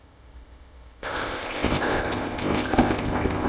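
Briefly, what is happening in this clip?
Mountain bike riding down a dirt forest trail.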